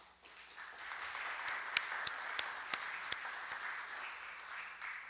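A congregation applauding, swelling about half a second in and fading out near the end, with a few sharper single claps standing out.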